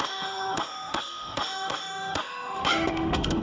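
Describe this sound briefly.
Gunshots fired in quick strings at steel plate targets, each hit answered by a bright, ringing clang of the steel.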